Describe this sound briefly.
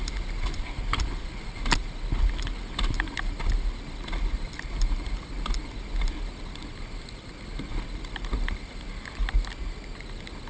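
Footsteps crunching over snow, irregular steps and knocks over a steady low rumble.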